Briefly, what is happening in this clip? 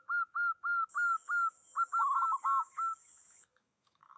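Several zebra doves cooing over and after one another, each phrase a rapid staccato run of notes that ends in lower, dropping notes, with short pauses between phrases.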